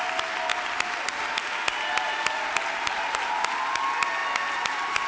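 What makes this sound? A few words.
applause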